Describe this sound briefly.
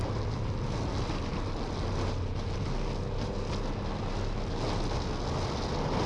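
2009 Jeep Wrangler JK driving over sand dunes: a steady engine rumble heavily buffeted by wind on an outside-mounted camera's microphone.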